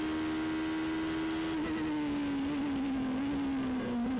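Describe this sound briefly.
Radical SR3's four-cylinder motorcycle-derived engine, heard from the cockpit, accelerating hard from a race start.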